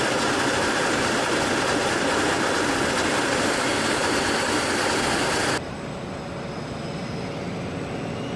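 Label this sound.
engine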